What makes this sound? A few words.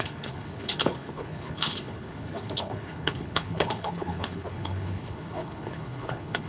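chickens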